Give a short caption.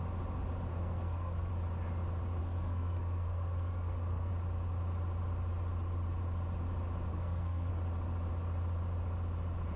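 Cessna 182T's Lycoming IO-540 six-cylinder engine and propeller droning steadily in flight, heard inside the cabin as a strong low hum.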